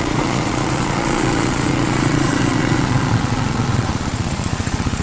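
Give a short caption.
ATV engine running steadily while riding.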